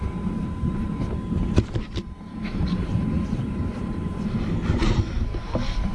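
Inflatable bounce house with its blower fan running: a steady low rumble with a thin steady whine, and several soft thumps and knocks as a child jumps and tumbles on the inflated vinyl floor.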